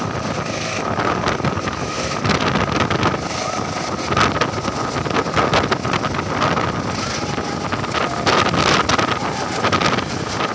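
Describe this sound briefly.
Helicopter taking off and climbing away: a steady turbine whine over loud rotor noise, with wind buffeting the microphone.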